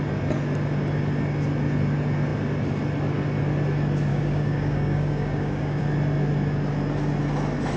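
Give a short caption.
Steady machinery hum: one low, unwavering droning tone over an even hiss, with no change in level.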